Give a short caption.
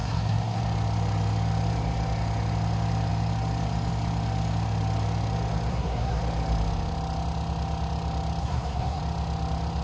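Small engine idling steadily.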